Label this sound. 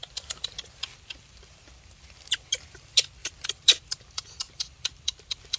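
monkey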